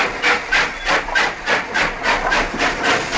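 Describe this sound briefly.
'Lord Nelson' class 4-6-0 steam locomotive No. 30857, a four-cylinder engine, pulling away with a passenger train.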